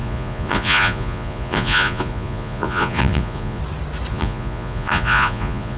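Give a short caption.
Kitchen knife cutting soft bakpia dough into pieces on a plastic cutting board.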